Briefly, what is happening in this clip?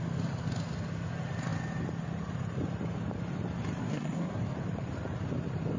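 A motor vehicle running steadily: a constant low engine hum over road and wind noise.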